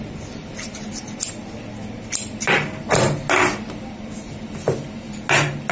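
Tailor's scissors snipping off the extra cotton fabric folded over a buckram neck facing: a string of short, sharp snips, most of them between about one and a half and three and a half seconds in, with a few more near the end.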